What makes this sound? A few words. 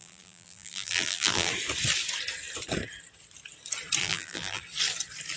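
leaf litter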